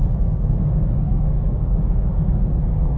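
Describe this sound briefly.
Scania P410 truck driving at a steady speed: a constant low diesel engine drone with road and tyre noise. It is heard from inside the cab.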